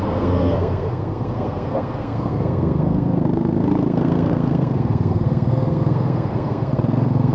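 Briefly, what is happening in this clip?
2015 Kawasaki Ninja 250's parallel-twin engine running at low speed in slow traffic.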